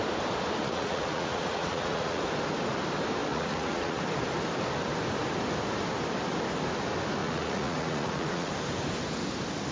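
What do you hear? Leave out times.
Steady rush of water, a waterfall and surf on a cobble beach, with no distinct events.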